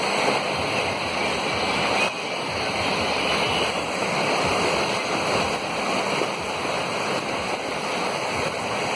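A torrent of muddy floodwater rushing across a road in torrential rain: a steady, dense rushing noise of flowing water and rain, with no breaks.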